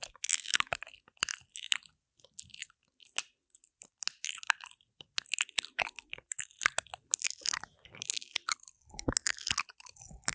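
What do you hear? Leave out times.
Wet mouth sounds made right on the ear of a binaural microphone.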